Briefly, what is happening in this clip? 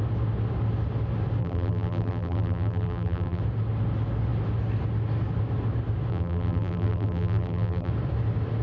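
Car cabin noise at motorway speed: a steady low drone from the engine and the tyres on the road, unchanging throughout.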